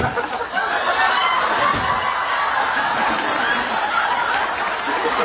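Studio audience laughing together, swelling up just after the start and carrying on steadily.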